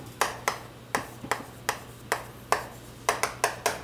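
Chalk tapping and scraping on a chalkboard while a formula is written: an irregular run of about a dozen short, sharp taps, coming faster near the end.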